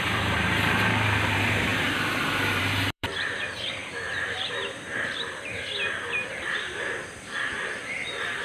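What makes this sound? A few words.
bird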